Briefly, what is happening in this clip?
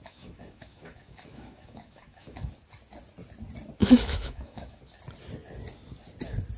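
Large Munsterlander dog licking over and over, faint wet tongue smacks and clicks.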